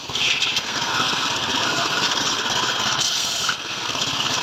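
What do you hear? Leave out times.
Homemade bench circular saw running and ripping teak logs into boards. The blade cuts with a loud, steady noise, broken by a few brief dips.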